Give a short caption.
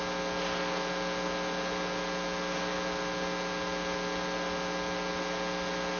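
Steady electrical mains hum, a buzzy drone with a stack of overtones that does not change.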